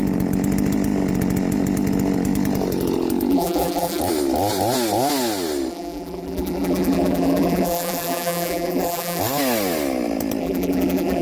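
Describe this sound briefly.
Clone two-stroke chainsaw with a 36-inch bar idling.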